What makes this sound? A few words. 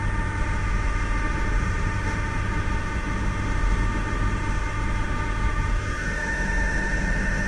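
electric furnace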